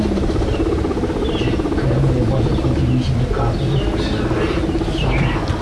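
Guinea pigs purring and chuttering: a steady, fast-pulsing low buzz with short high squeaks scattered through it.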